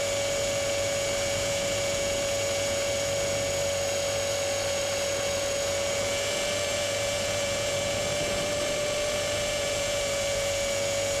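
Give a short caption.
Motor and propeller of a radio-controlled model airplane, heard from on board in flight: a loud, steady high whine that shifts slightly in pitch a few times, over a rush of wind.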